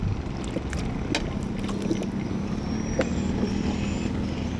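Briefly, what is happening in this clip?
Steady low hum of a boat engine on the river.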